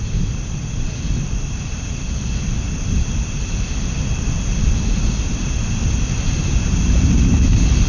Upper Deerfield Township, NJ, USA - approaching thunderstorm
Approaching thunderstorm (good headphones or speakers needed to achieve base reproduction) with insects chanting and distant green frog gulping. Nearby road traffic. Lakeside recording.